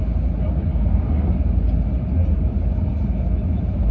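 E6 series Shinkansen train running at speed, heard from inside the passenger cabin as a steady low rumble.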